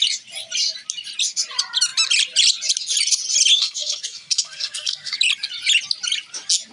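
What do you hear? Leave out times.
Budgerigars chattering and warbling: a dense run of quick chirps, squawks and clicks.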